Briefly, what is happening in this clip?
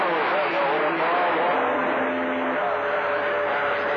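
CB radio receiving long-distance skip on channel 28: garbled voices buried in static, with steady whistling tones over them.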